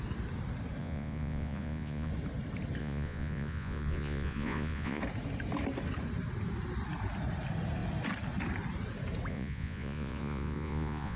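Steady low rushing noise with a handful of short, sharp clicks and knocks scattered through it, the clearest about four and a half, five and a half and eight seconds in.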